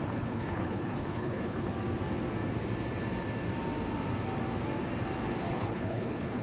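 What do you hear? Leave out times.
Church bells ringing at a distance, their tones faint and coming and going over a steady city rumble.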